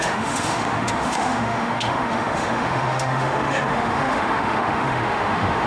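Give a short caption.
Tennis balls being struck by a racket and bouncing on a hard court.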